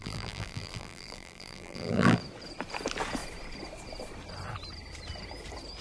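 Savanna nature ambience: insects chirping in short, evenly repeated pulses over a steady high buzz, with scattered soft clicks and one louder, short noise about one and a half seconds in.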